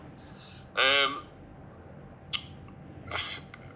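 A brief hummed 'mm' from a person's voice, lasting under half a second, about a second in. A single sharp click follows about halfway through, and a short hiss of breath comes near the end over a quiet room.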